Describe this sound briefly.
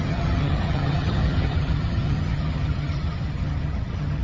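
Diesel engines of Scania articulated lorries passing close by with tyre and road noise, a low steady rumble.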